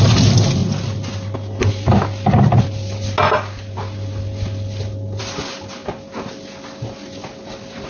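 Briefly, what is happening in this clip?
Dishwashing at a kitchen sink: dishes and utensils clink and knock.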